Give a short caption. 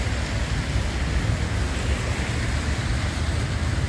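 Steady road traffic on a wet avenue.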